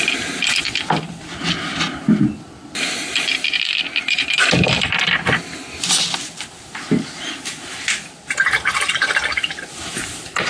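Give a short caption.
Handling noises from a crankbait on its bait-holder handle being picked up, turned over and set into a holder stand: scattered clicks, knocks and rustling.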